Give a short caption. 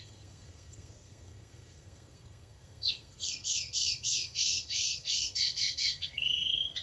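European robin singing.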